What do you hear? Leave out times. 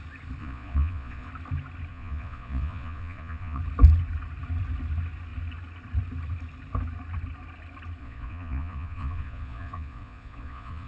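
Onboard sound of a Farr 40 racing yacht under sail: a steady low rumble of wind and water, broken by a few sharp knocks and several louder rushes.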